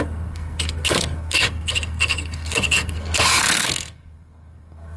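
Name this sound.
impact wrench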